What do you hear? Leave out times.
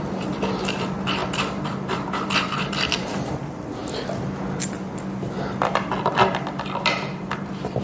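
Irregular clinks, taps and knocks of table hardware and frame parts being handled while bolts are backed off and the screw holes lined up, over a steady low hum.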